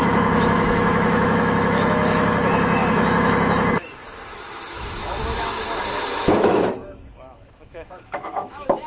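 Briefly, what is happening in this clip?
Diesel engine of a tracked armored personnel carrier running steadily after start-up.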